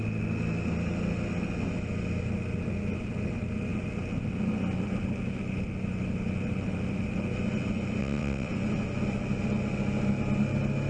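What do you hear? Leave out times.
Motorcycle engine running steadily at cruising speed, its pitch rising and falling a little with road speed, under a constant rush of wind and tyre noise.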